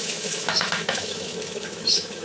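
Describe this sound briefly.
Rice toasting in olive oil in a stainless steel frying pan, sizzling steadily as it is stirred with a spoon.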